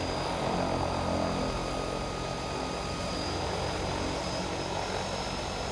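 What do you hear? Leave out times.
Air Tractor firefighting plane's turboprop engine running with the propeller turning as the plane taxis.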